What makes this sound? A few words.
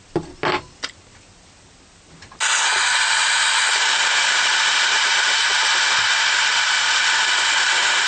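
torch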